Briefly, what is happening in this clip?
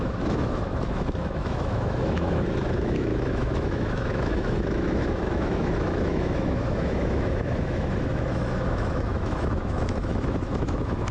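Dirt bike engine running continuously while being ridden in an enduro race, a loud, steady drone with no pauses.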